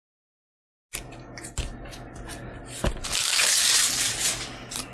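Foil booster-pack wrapper crinkling and tearing open, with sharp crackles and snaps, after about a second of dead silence at the start. The crinkling is densest near the end.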